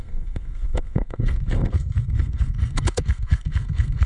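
Footsteps on dry dirt under a heavy rumble of wind and handling noise on a body-worn GoPro's microphone. About three seconds in comes a quick run of four sharp clicks.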